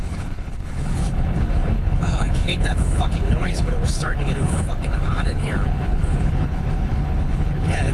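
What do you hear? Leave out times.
Car cabin noise at freeway speed.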